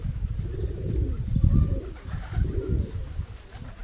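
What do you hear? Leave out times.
Domestic pigeons cooing repeatedly.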